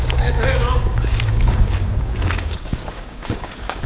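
Footsteps of a person walking on pavement, sharp steps about every half second in the second half. A voice is heard briefly in the first second, over a low rumble that dies away near the three-second mark.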